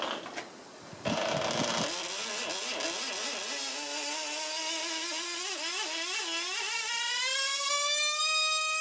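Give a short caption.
Carl Profi 15 model engine running flat out on a test bench, with a high-pitched whine.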